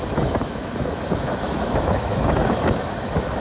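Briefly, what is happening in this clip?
Freight train cars rolling past: steel wheels rumbling on the rails with scattered sharp clicks. Tank cars pass first.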